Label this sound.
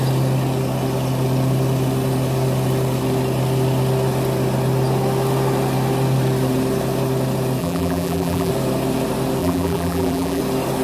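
lawn mower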